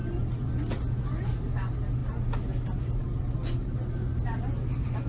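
Supermarket ambience: a steady low hum, such as refrigerated display cases make, with faint indistinct voices.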